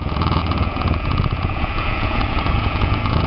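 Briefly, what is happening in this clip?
Honda Foreman ATV's single-cylinder four-stroke engine running steadily while riding along a rough trail.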